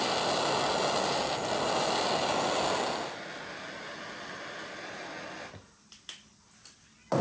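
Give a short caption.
Butane blowtorch flame hissing steadily as it singes the hairs off a raw turkey's skin.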